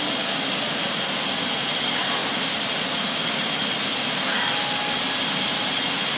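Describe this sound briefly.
Steady hiss of moving air in a car spray-paint booth, with a faint high whine held through it.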